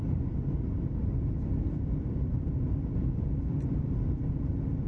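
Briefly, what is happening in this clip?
Steady drone of a Boeing 737 MAX's CFM LEAP-1B jet engines heard inside the cabin during the descent to land, with a faint steady hum under it.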